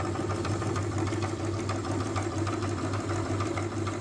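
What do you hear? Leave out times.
Electric meat grinder running with a steady low motor hum while Orbeez water beads are fed through it and crushed against the cutting plate.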